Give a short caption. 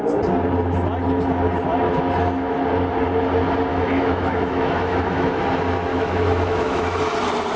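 A pack of NASCAR Cup Series stock cars racing at full speed, the loud, steady drone of many V8 engines together. Several times the pitch slides slowly down as cars go past.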